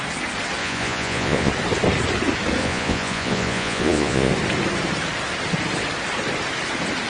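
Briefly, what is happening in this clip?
Steady rain with thunder rumbling.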